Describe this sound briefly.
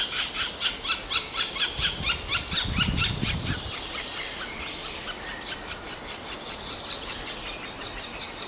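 Black woodpecker nestlings begging from inside the nest hole.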